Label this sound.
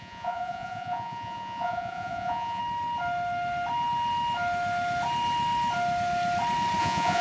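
level crossing alarm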